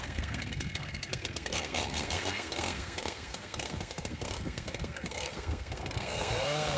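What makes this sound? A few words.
chainsaw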